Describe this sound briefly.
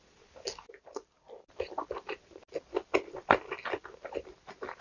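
Close-miked chewing of mouthfuls of rice and side dishes, beginning with rice wrapped in a seasoned perilla leaf: wet smacking mouth sounds with many small crunches. It comes in four bouts, with short silent pauses between mouthfuls.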